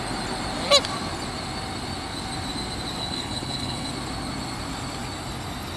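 A Canada goose gives one short, loud honk about half a second in, over steady outdoor background noise.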